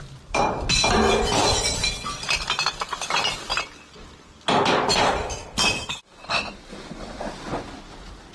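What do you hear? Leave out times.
Waste glass dropped piece after piece through the hatch of a glass recycling bank, clinking and smashing against the glass already inside.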